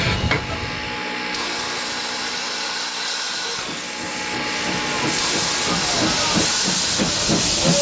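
Steam hissing from standing Südbahn steam locomotives, with the cylinder drain cocks blowing off steam in pulses. About 7.5 seconds in, a steam whistle starts a steady blast, signalling the start.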